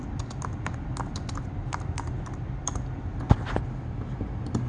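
Typing on a computer keyboard: irregular keystroke clicks, with a couple of heavier knocks about three and a half seconds in.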